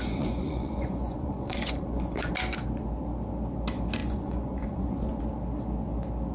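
Makeup items being handled: a few small sharp clicks and taps, the loudest about two and a half seconds in, over a steady low hum.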